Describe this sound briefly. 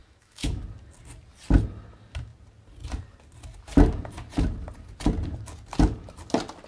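Knife strokes cutting and peeling thick bark off a green black walnut branch: a run of short, sharp cuts and tearing snaps at an uneven pace.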